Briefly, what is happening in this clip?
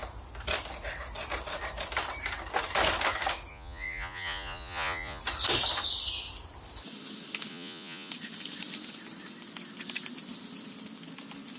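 Woodland birds chirping faintly, with several sharp cracks and knocks as a green sapling is cut and broken in the undergrowth.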